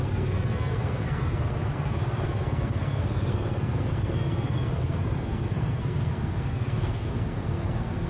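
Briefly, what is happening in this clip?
Steady low rumble of outdoor background noise.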